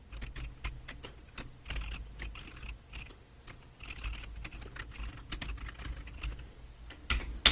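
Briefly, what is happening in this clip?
Typing on a computer keyboard: a steady stream of quick, uneven keystrokes.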